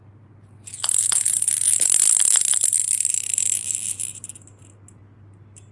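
A dense crackling, rustling noise, many small clicks over a high hiss, starts about a second in and fades out after about four seconds.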